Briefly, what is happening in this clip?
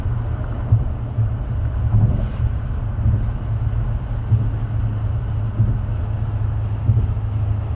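Dodge Scat Pack's 392 Hemi V8 cruising in eighth gear, a steady low engine drone mixed with road noise, heard inside the cabin.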